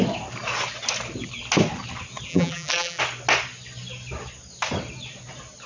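Freshly salted live fish flapping and slapping against the inside of a stainless steel pot, in irregular sharp smacks, the loudest about one and a half seconds in and several together around two and a half to three and a half seconds in.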